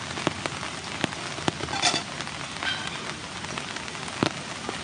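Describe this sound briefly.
Ducks quacking now and then over a steady hiss, with small clicks and taps from kitchen utensils.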